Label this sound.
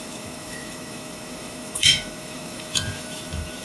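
stirring spatula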